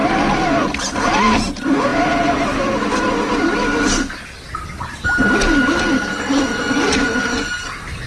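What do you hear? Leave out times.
RC4WD Trail Finder 2 scale RC truck driving, its electric motor and gear train whining up and down in pitch with the throttle, with tyres scraping over ground; it stops and starts a few times.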